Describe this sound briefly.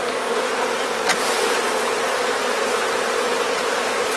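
Honeybee colony buzzing in a steady, even hum from bees clustered on their cut-out comb.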